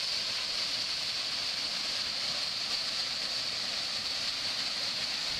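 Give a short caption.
Steady rushing of a waterfall plunging into a rock pool.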